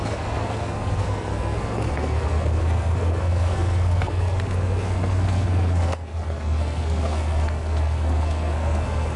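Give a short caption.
Boardman River rushing steadily through rapids, a continuous loud wash of water with a deep low rumble beneath it.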